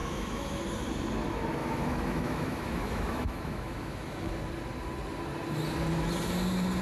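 Go-karts running around an indoor track: a steady motor whine over the noise of the karts, with a hum that rises about five and a half seconds in and a single sharp click about three seconds in.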